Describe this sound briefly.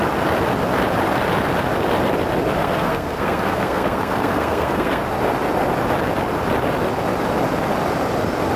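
Steady wind and road noise of a car driving along, an even rushing sound with no clear engine note.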